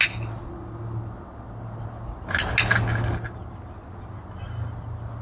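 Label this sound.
clicker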